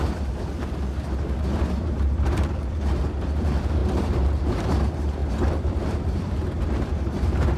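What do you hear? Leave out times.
Vehicle driving on a rough dirt road, heard from inside the cabin: a loud, steady low rumble of engine and road with scattered knocks and rattles from the jolting.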